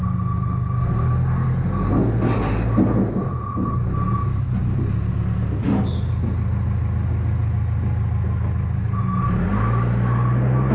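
Engine of the vehicle hauling a streetcar sweeper on a chain, running steadily and changing speed a few times. A few sharp metal knocks come through, along with an on-and-off high whine.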